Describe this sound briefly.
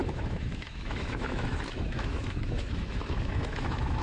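Wind buffeting the camera microphone over the rumble and rattle of a mountain bike riding fast down a rough dirt trail.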